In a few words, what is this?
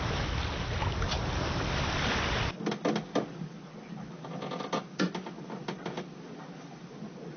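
self-steering gear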